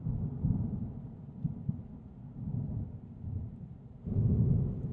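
Rolling thunder rumbling deep and low with rain, easing off and then swelling into a second, louder rumble about four seconds in.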